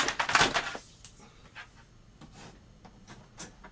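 Hands handling cables and connectors on a bare computer logic board: a quick run of rattling clicks in the first second, then a few faint clicks.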